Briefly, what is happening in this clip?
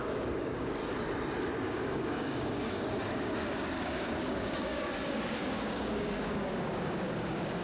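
Boeing 747-8F freighter's four GEnx turbofans on final approach, gear down, passing low overhead: a steady, loud jet rumble and whine.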